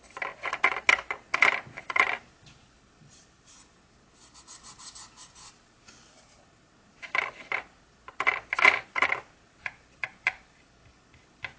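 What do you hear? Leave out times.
Clusters of small clicks, taps and scrapes as the wooden model turntable deck is handled and turned by hand on a workbench.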